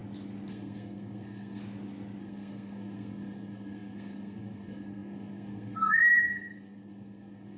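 A short, loud two-note whistle about two-thirds of the way in, a lower note jumping up to a higher one held briefly, over a steady low hum.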